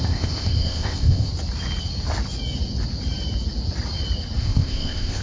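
Outdoor ambience: a steady high insect drone with short chirps repeating about every half second, over a constant low rumble.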